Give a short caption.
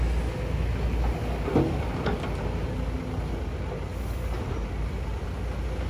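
Diesel engines of a CASE CX210B excavator and a Scania dump truck running steadily, with a steady whine over the rumble. A few short knocks and clatters come as the excavator loads soil and rock into the truck's steel bed.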